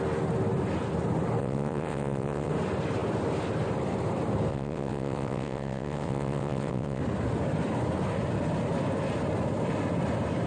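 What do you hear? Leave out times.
Sikorsky Black Hawk helicopter running on the ground with its rotors turning: a loud, steady engine whine and rotor noise.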